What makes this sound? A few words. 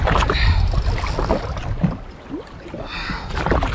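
wind and water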